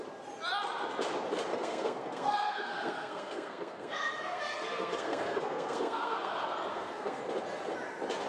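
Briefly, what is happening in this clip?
Wrestlers' bodies slamming and thudding onto the ring canvas, several sharp impacts scattered through, over shouting voices from the crowd in a large hall.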